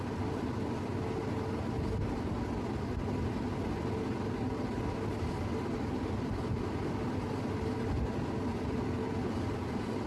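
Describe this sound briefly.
Steady low rumble with a faint machine hum, unchanging throughout, with a few soft knocks.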